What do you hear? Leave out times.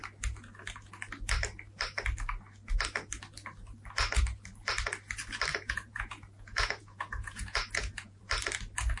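Steady fast typing on a Feker Alice 80 ergonomic mechanical keyboard: a dense run of key clicks and clacks from hot-swap switches, with a few short pauses.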